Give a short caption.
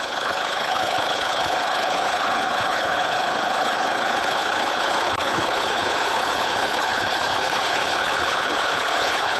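Rental go-kart engine heard onboard, its pitch rising and falling as the throttle is opened and eased through the corners.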